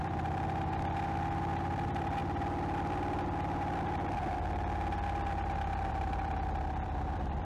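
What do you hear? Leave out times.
Motorcycle engine running at road speed, with steady wind and road noise.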